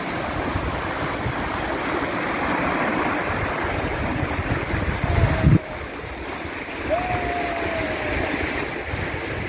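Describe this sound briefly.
Rushing water of a river rapid, a steady wash of whitewater.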